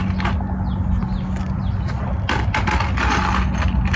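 Light clicks and knocks of a plastic splash guard being handled and fitted against the wheel-well trim, sharpest a little past halfway through. A steady low hum runs underneath.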